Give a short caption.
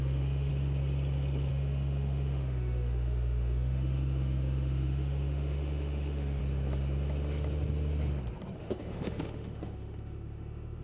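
A 4x4's engine runs loud and close under load, its note stepping up and down with the throttle as it crawls up steep slickrock.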